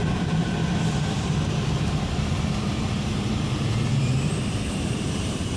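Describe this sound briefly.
Jet airliner engines running.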